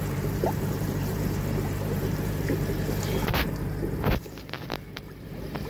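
Aquarium water trickling faintly over a steady low hum, broken by two loud knocks about three and a half and four and a quarter seconds in. After the second knock the background is quieter, with a few faint clicks.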